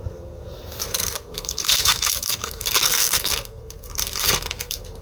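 Small Topps sticker packet being torn open by hand, its wrapper crinkling and tearing in a run of rustling bursts that start about half a second in and die down to a few faint rustles near the end.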